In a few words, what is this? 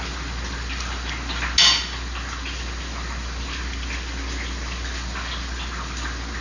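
tableware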